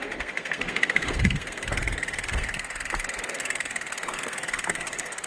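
Mountain bike coasting down a dirt trail: a fast, even ticking from the rear hub freewheeling, over tyre noise on the dirt, with a few low thumps from bumps between about one and a half and two and a half seconds in.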